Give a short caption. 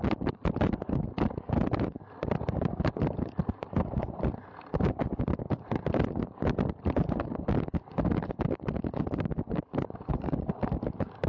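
Wind buffeting the microphone together with a constant, irregular run of knocks and rattles from a cyclocross bike riding over bumpy grass.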